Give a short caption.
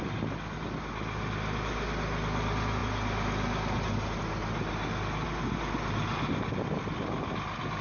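The Kenworth T300's Cummins C8.3 inline-six turbo diesel runs steadily at idle while driving the PTO hydraulic hoist that tips the dump bed.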